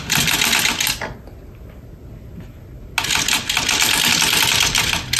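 Dean and Bean hand-cranked sock knitting machine being turned with its needles in, giving a fast rattle of clicks. The rattle comes in two runs, with a pause of about two seconds between them.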